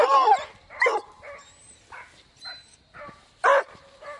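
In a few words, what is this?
dog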